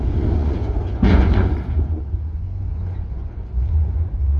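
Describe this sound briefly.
Heavy diesel construction machinery running with a steady deep engine hum.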